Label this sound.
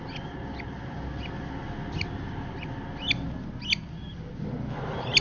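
budgie chick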